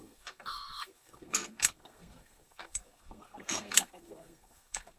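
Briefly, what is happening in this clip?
A fishing reel being cranked to bring in a hooked fish, with scattered clicks and knocks, and brief low voices now and then.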